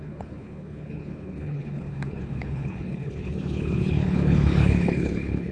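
A motor vehicle passing close by: its engine grows louder to a peak about two-thirds of the way through, then fades away. A few light clicks come before it.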